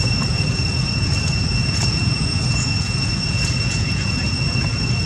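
A steady, unbroken high-pitched insect drone, such as a cricket or cicada, over a low rumble.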